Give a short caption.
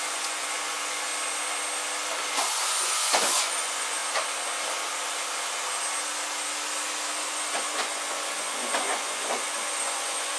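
Steady electric motor noise with a faint high whine.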